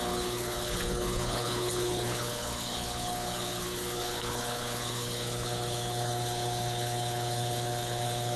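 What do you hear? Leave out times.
Electrical boxes humming with a steady low mains hum and a stack of higher overtones.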